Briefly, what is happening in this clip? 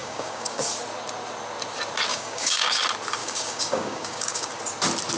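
Scattered small clicks, knocks and rustles of a sheet of paper and small objects being handled on a desk.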